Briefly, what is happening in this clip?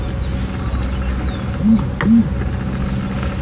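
Flies buzzing steadily in a paddock.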